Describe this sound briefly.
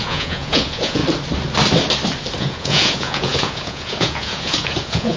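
Five-week-old Gordon Setter puppies shuffling on a fleece blanket over a tiled floor: irregular scuffles and small clicks, with a few short whimpers.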